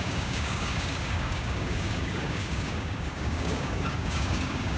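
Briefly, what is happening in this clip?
Intermodal freight train's container cars rolling past close by: a steady low rumble of steel wheels on the rails.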